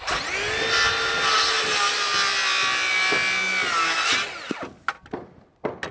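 A circular saw spins up and cuts an angled cut through a 2x6 board for about four seconds, then winds down. A few light knocks follow as the saw and board are handled.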